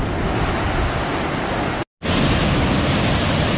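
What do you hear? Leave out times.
Mountain stream cascading over boulders as a small waterfall, a steady rush of water.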